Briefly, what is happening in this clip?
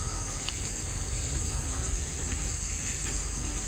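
Insects, crickets or similar, chirping in a steady high-pitched trill over low outdoor rumble, with a few faint clicks.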